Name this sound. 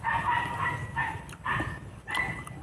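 animal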